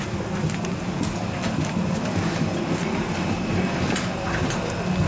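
Steady low machinery rumble in a jet bridge, with scattered light clicks and footsteps of people walking through it.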